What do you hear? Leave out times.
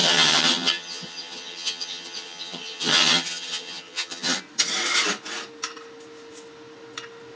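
Steel angle-iron pieces knocked and scraped against each other and the steel workbench as they are handled and fitted: irregular metallic clanks and clicks over a steady faint hum.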